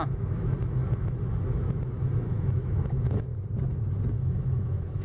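A car being driven, its engine and road noise heard from inside the cabin as a steady low rumble.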